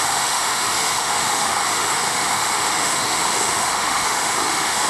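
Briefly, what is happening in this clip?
Eurocopter EC135T2 helicopter running on the ground with its rotors turning.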